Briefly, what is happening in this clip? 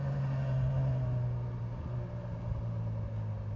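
Ferrari FF's 6.3-litre V12 running cold, its exhausts steaming.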